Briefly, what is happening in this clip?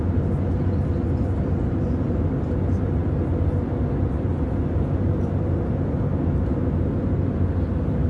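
Steady cabin drone of an Airbus A320neo-family jet airliner in cruise: engine and airflow noise heard from a window seat beside the engine. It is deep and even, with a faint steady hum above it.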